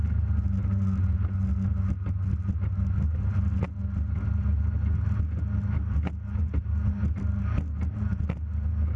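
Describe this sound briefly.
J Hydro racing hydroplane's engine running hard at a steady pitch, picked up by a camera on the boat's deck, with frequent sharp knocks as the hull slaps across the chop.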